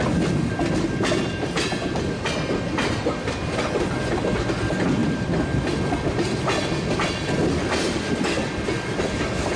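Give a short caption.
Freight train cars, tank cars and covered hoppers, rolling steadily past.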